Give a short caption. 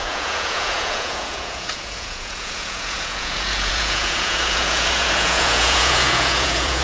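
Airbus A320 with CFM56 jet engines landing: engine whine and roar grow as it passes close on final approach.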